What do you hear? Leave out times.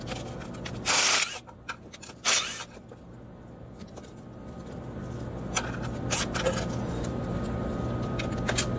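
Cordless ratchet run in a series of short bursts on bolts.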